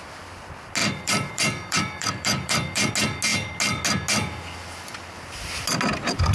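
Hammer tapping a steel dust cap back onto a trailer hub's bearing housing: about a dozen quick metallic strikes, three or four a second, each ringing briefly, as the cap is seated after the bearing preload has been adjusted. Near the end, a short burst of clattering with a low rumble.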